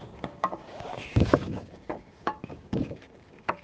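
Paper letter cards being handled and set against a whiteboard: a series of irregular light taps and knocks with paper rustling between them.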